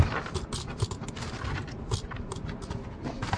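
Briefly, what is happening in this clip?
Small parts and plastic bags being picked up and moved on a cluttered workbench: irregular clicks, knocks and rustling.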